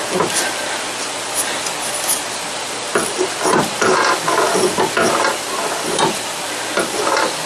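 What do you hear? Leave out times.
Scattered light clicks and taps of metal and wood parts being handled as an air gun barrel is shimmied into place in a clamp under a drill press chuck, with the press not running.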